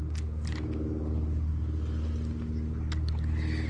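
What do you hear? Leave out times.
An engine running steadily with a low, even drone. A few faint clicks sound over it.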